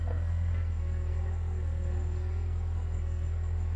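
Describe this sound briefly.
Caterpillar 305.5E2 mini excavator's diesel engine running steadily while it digs, with occasional short knocks and clunks from the working gear.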